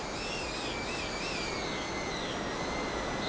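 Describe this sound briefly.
Small FPV cinewhoop drone (iFlight ProTek25) in flight: its motors give a high whine that wavers and glides up and down in pitch as the throttle changes, over a steady rushing noise.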